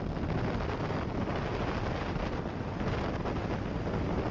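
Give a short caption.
Motorcycle engine idling.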